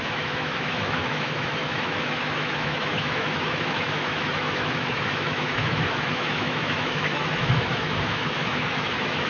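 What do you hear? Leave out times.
Steady rushing of water, heavy rain or an aquarium's water flow.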